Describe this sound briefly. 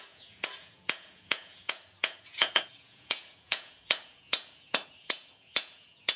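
Hammer blows on a punch held against a red-hot steel sword blank on a steel anvil: a few scattered strikes.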